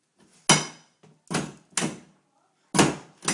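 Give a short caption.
Crowbar banging and forcing at a locked wooden interior door by its handle: about nine heavy thuds, often in pairs, as the door is broken open.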